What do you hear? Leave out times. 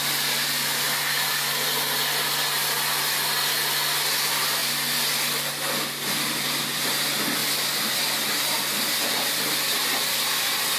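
High-pressure car-wash lance spraying water onto a car: a loud, steady hiss with a steady low hum underneath.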